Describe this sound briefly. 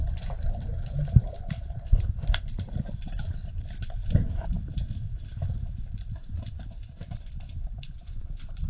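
Underwater sound picked up through a camera housing: a steady low rumble of moving water with scattered sharp clicks and crackles.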